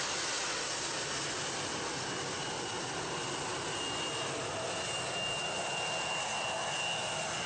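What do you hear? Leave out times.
Airbus A340 jet engines rumbling low as the four-engined airliner taxis.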